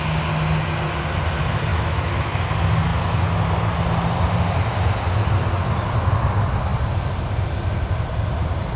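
Ryanair Boeing 737's jet engines running steadily as the airliner taxis, a continuous rumble with a low steady hum in it that fades about halfway through.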